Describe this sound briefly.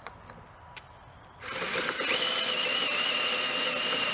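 Cordless drill boring into the underside of an aluminum piston to cut weight out of it.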